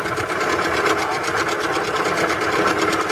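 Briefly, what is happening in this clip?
Boat's outboard motor running steadily.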